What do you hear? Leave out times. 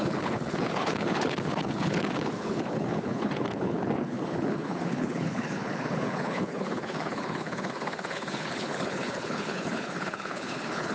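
Black Hawk helicopter hovering close overhead: the rotor blades thud rapidly while the rotor downwash buffets the microphone.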